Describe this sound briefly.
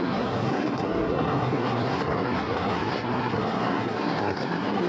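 A pack of Bomber-class stock cars racing on a short oval, many engines running together in a loud, continuous din as the field circles the track.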